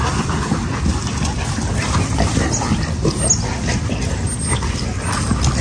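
A group of XL bully dogs playing rough on grass, running and scuffling together.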